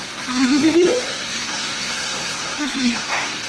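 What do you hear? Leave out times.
Kitchen faucet running a steady stream into a stainless steel sink, heard as an even hiss. Over it, a high voice coos a few drawn-out notes that mostly slide down in pitch.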